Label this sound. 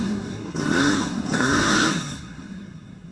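ATV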